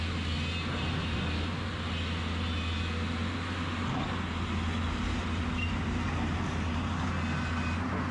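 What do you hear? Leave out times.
Hyundai hydraulic excavator's diesel engine running steadily, over the rushing of a river.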